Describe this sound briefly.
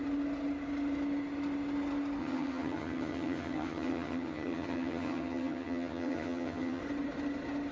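An electric motor running with a loud, steady hum at one pitch, over a constant rushing noise.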